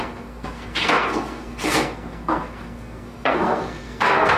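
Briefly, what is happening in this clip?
Snare drum being handled while its heads are changed: a run of uneven knocks and clatters from the shell, rim and drum head, about seven separate bumps at irregular spacing.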